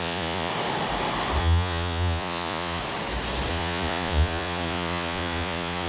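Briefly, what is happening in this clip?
Night ambience.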